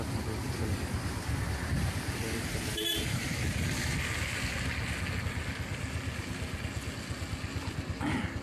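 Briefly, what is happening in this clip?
Steady low rumble of a moving motorbike and wind on the microphone, with short horn toots.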